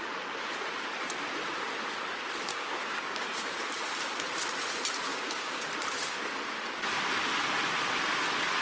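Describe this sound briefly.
Small mountain stream running over stones: a steady rush of water.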